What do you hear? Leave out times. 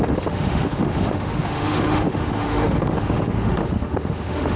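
Aprilia Pegaso 650 Strada motorcycle's single-cylinder engine running while the bike is ridden along, its pitch shifting a little with the throttle, with gusts of wind noise buffeting the microphone.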